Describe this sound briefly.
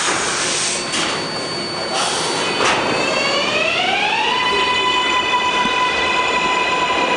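R188 subway train pulling out of the station: a few clunks.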